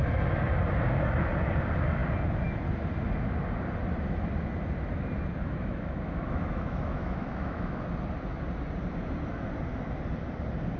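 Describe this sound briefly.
Four engines of a Boeing 747-400 freighter at takeoff thrust during the takeoff roll, lift-off and climb-out. The low rumbling roar fades steadily as the jet climbs away.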